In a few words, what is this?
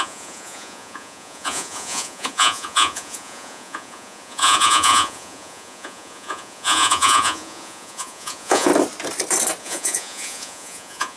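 hand file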